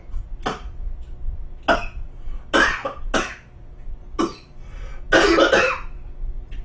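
A man coughing repeatedly, about seven short coughs with the loudest, longest fit about five and a half seconds in: a choking fit from food going down the wrong way while eating.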